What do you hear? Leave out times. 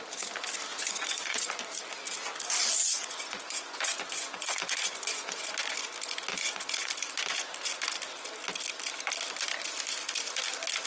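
Fingers picking and crumbling soil from a ficus root ball: a dense run of small irregular crackles and ticks as clods of dirt break off and fall.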